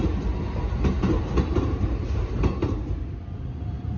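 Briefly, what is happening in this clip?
Electric commuter trains passing a station platform.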